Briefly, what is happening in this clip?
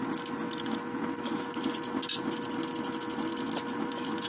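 Hand ratchet wrench clicking in quick runs as bolts are snugged down, over a steady background hum.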